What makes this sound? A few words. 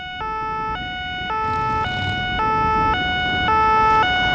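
police siren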